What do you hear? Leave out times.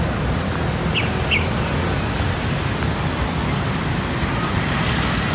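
Outdoor park ambience.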